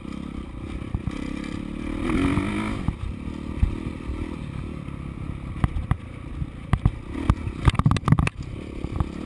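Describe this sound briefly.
Dirt bike engine revving up and down as the rider accelerates and backs off, swelling loudest several times. Many sharp knocks and clatters from the bike over rough trail ground run through it.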